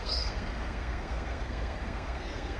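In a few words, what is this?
bird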